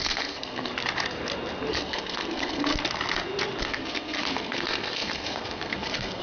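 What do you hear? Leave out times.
Aluminium foil and paper crinkling and rustling in the hands, as irregular small crackles and clicks, while a foil-covered paper reflector is folded and handled.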